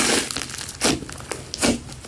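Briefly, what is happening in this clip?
Hands stretching and squeezing a large mass of glossy slime, making strings of sticky pops and clicks.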